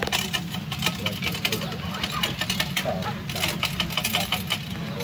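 Ramrod working a patched ball down the barrel of a muzzle-loading rifle: many light, irregular clicks and taps, with a faint voice in the background.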